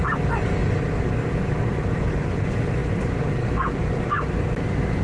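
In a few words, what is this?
animal calls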